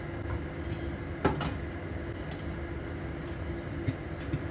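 Metal tongs knocking and clicking against a steel stockpot while boiled noodles are lifted out: a sharp double clack about one and a half seconds in, then a few lighter clinks, over a steady background hum.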